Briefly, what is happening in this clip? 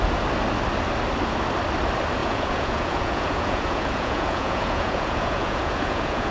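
Shallow river rushing over stony riffles, a steady rushing of water, with wind rumbling on the microphone.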